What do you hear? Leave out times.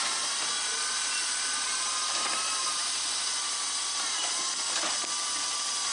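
Automated side-loading garbage truck with an American LaFrance cab running its hydraulic arm to pick up and dump carts. A whine bends up and down in pitch as the engine revs.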